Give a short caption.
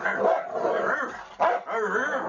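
Dogs play-growling and barking while roughhousing: a near-continuous run of growls broken by short, louder barks.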